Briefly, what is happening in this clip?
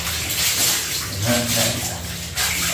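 Clothes being hand-washed in a plastic tub of water, with sloshing and splashing, under a person's voice talking through most of it.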